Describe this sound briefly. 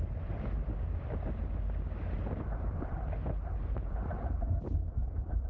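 Wind buffeting the camera microphone in a heavy, gusty rumble, over the steady rush of water along the hulls of a Hobie Tiger F18 catamaran under sail.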